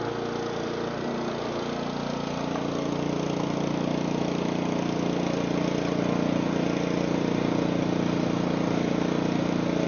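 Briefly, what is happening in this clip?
Commercial 36-inch Yazoo/Kees walk-behind mower's engine running steadily while the mower is driven on a test run to check freshly adjusted drive belts.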